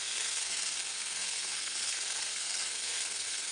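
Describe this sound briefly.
Finely chopped onions frying in hot oil in a nonstick frying pan, a steady sizzle.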